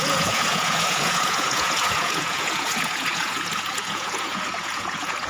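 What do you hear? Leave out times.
A steady rush of water pouring from a concrete outlet and splashing into a tank, growing gradually fainter.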